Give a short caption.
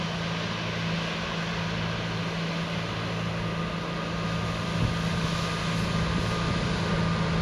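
Diesel work boat's engine drone with propeller wash as a tug-towed barge passes close by; steady and fairly loud.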